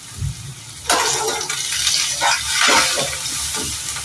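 Chopped onions and green chilli sizzling in butter and ghee in an iron kadhai. About a second in, a slotted steel spatula starts stirring and scraping them around the pan, and the sizzling grows louder.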